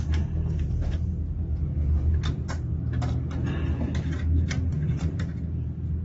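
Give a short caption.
Scattered light clicks and taps of hands and a small tool handling the plastic fittings of an LPG injector rail in a car's engine bay.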